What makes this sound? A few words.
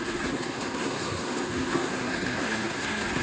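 freight train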